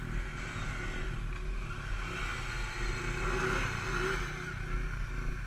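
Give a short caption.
Motorcycle engines revving and idling during wheelie stunts.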